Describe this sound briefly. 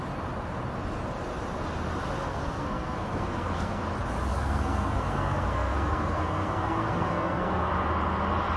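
Continuous traffic noise from a distant busy motorway: a steady wash of tyre and engine noise that swells and eases as vehicles pass.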